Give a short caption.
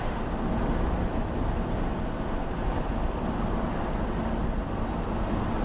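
Steady road noise of a car driving: a continuous, even rush of tyres on the road and engine.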